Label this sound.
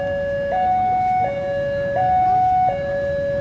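level crossing alarm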